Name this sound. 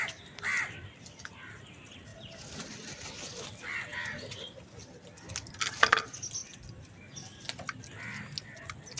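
crow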